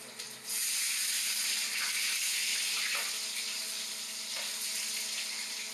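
Food frying in hot oil in a pan on a gas stove: a loud sizzle starts suddenly about half a second in, as the food goes into the oil, and carries on steadily, with a few light knocks of the utensil against the pan.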